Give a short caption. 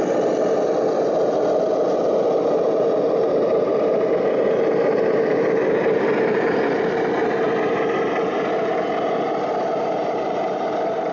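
Radio-controlled scale model trucks driving in convoy, giving a steady diesel-truck engine drone with an electric whir. The drone has little deep bass, as from the trucks' small sound-module speakers.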